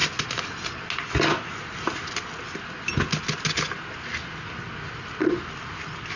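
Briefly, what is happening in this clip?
Potting soil being scooped with a small ceramic mug and packed into a clear plastic seedling cup over a plastic basin: soft scraping and rustling of soil with light clicks and taps of the cups.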